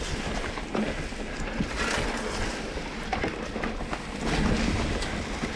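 Mountain bike rolling over a rough dirt trail: tyre noise and rattling from the bike under wind buffeting the microphone, with a few sharp knocks, the clearest about midway.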